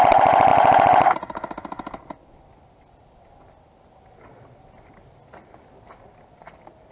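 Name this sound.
airsoft gun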